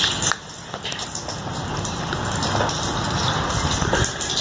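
Water drops pattering steadily, like light rain, with a sharp click about half a second in.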